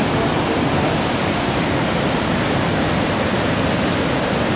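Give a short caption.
River in full flood, muddy water churning through rapids: a loud, steady roar of rushing water.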